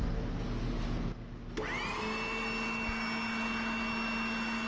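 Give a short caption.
Hydraulic power unit of a stator wrecker blade press running with a steady machine whine.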